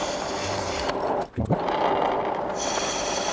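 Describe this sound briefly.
Drill press running, its twist drill bit cutting into thick aluminium angle: a steady motor hum with four short spells of high-pitched cutting noise as the bit bites. The bit is cutting the metal cleanly rather than grinding it.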